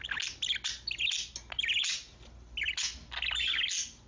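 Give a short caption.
Pet budgerigars chattering: a busy run of quick, high chirps, warbles and squawks, broken by short pauses.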